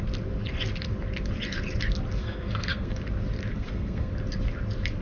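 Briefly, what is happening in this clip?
Cats crunching dry kibble: many short, irregular crunches as they chew.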